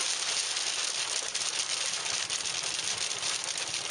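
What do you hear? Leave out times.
Heavy monsoon rain drumming on a car's roof and windshield, heard from inside the moving car. It starts as a dense hiss.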